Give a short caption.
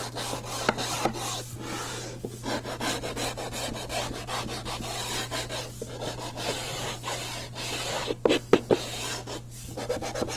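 Hand sanding block rubbed in repeated strokes along the edges and corners of a Baltic birch plywood drawer box, breaking the sharp edges.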